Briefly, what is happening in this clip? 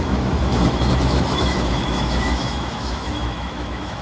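Electric tram passing close by.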